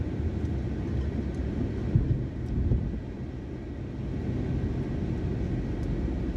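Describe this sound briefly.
Steady low rumble of engine and tyre noise inside a moving car's cabin.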